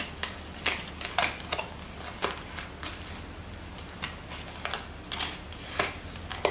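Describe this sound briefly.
A deck of oracle cards being shuffled and handled by hand: faint, irregular clicks and flicks of the cards.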